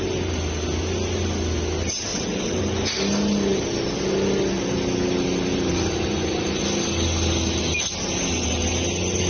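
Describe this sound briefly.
Heavy diesel truck engines working hard in low gear round a steep hairpin climb, the engine note rising and falling.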